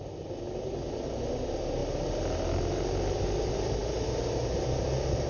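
Zip line trolley's pulleys running along the steel cable, a steady whirr whose whine rises slowly in pitch and grows louder as the rider gathers speed, with rushing wind on the microphone.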